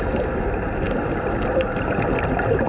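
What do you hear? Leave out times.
Steady underwater bubbling and gurgling water noise, recorded with the microphone under the sea.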